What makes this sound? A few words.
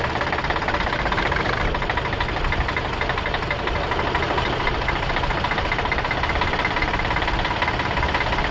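tractor engine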